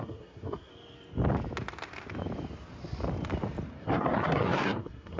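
Wind rushing over the camera microphone as the ride swings the riders through the air. It comes in loud gusts with a low rumble, the strongest about one and a half seconds in and again about four and a half seconds in.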